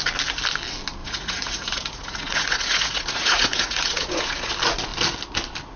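Foil wrapper of a trading-card pack crinkling as it is handled and pulled at, with a few sharper crackles about three and a half and four and a half seconds in.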